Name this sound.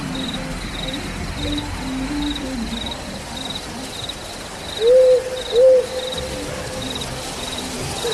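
owl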